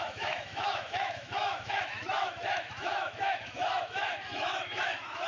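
A crowd of men chanting a slogan in unison, loud, a steady rhythm of about two to three shouts a second, in celebration of an election win.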